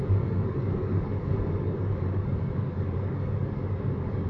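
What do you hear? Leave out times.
Steady rushing airflow noise in the cockpit of an LS4 sailplane gliding without an engine on its landing approach.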